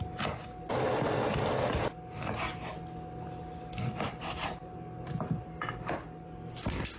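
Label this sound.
cooking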